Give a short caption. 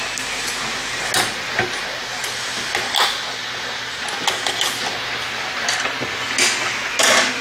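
Scattered sharp clicks and small clatters of a metal tool and fingers working at a motherboard's CMOS coin-battery holder, taking the battery out to reset the board.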